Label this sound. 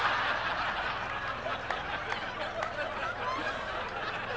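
audience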